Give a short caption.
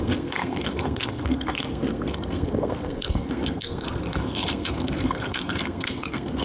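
Close-miked eating of breaded, sauce-coated fried chicken drumsticks: crunchy bites and wet chewing, with many small clicks and smacks.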